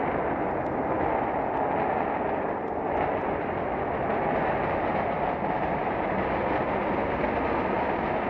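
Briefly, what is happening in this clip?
B-1B Lancer's four turbofan jet engines at takeoff power, heard from a distance: a loud, steady jet noise through the takeoff roll and climb-out.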